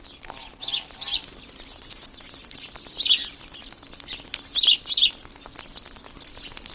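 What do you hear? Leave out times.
Small birds calling repeatedly in a thawing winter wood.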